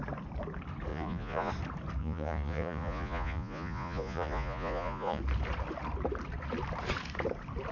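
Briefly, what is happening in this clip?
Small waves lapping and splashing against a rocky lakeshore in irregular little slaps, with wind rumbling on the microphone.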